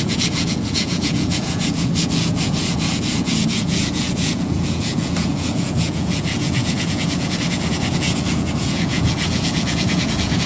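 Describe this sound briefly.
SOS steel-wool soap pad scrubbing the white sidewall of a rubber tire by hand: a steady, rapid scratchy rubbing.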